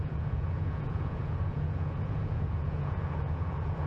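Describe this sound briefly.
Regional passenger train running steadily, a continuous low rumble and drone with a haze of rolling noise.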